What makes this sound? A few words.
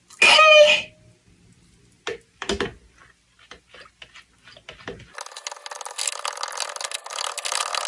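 stirring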